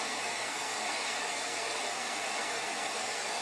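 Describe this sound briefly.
Handheld propane torch burning with a steady hiss, its flame heating a rifle bolt face to melt silver-solder paste.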